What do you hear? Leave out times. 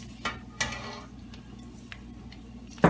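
Spatula scraping and tapping sliced garlic out of a bowl into a wok: scattered light clicks and scrapes.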